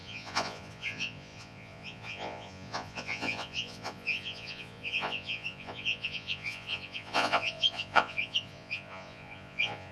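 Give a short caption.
Young chickens peeping in quick, repeated short calls while they feed, with scattered sharp taps as beaks peck at the food and plate.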